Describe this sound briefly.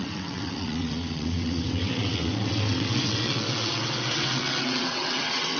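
A pack of E-mod (modified) race cars running laps at speed.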